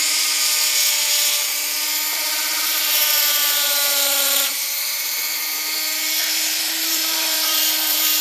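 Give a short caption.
Rotary tool engraving stone with a thin burr: a steady high whine over a gritty hiss.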